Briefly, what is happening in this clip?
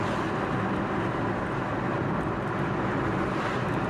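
A car driving: steady road and tyre noise with its engine underneath.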